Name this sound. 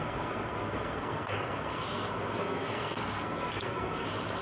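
whetstone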